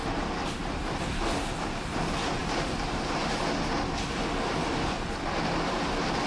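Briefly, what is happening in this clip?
Tornado wind heard from inside a house during a direct hit: a loud, continuous rush of wind heaviest in the low end, with debris knocking against the house.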